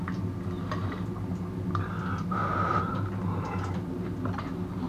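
Knife and fork clicking and scraping faintly on a ceramic plate as a piece of deep-fried bacon is cut, in scattered light ticks over a steady low hum.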